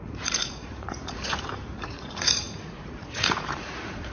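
Light clicks and clinks about once a second, the sharpest about halfway through, as a Mercedes-Benz S-Class W223 air suspension strut is handled and turned over.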